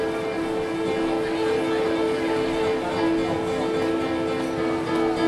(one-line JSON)
{"title": "West Quay, Southampton, UK - 045 Shoppers, piano, M&S security alarm", "date": "2017-02-14 13:30:00", "latitude": "50.90", "longitude": "-1.41", "altitude": "16", "timezone": "GMT+1"}